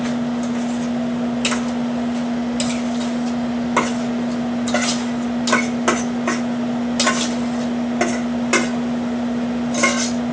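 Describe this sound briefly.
A utensil scraping and clinking against a stainless steel saucepan as stuffing mixture is scraped out into a frying pan.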